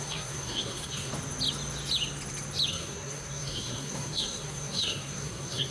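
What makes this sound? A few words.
birds and insects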